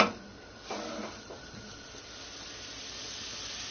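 A single sharp sound about a quarter second in as a raw steak is laid into a hot pan, then a steady sizzle of the steak starting to sear, its hiss growing a little stronger near the end.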